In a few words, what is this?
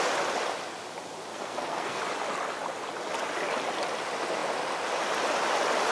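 ocean waves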